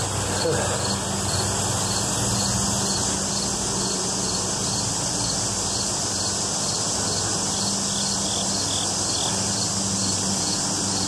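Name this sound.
insects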